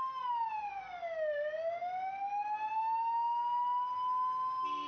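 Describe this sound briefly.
Ambulance siren sounding loudly.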